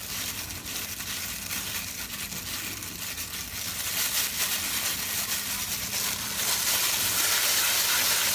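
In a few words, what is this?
plastic gloves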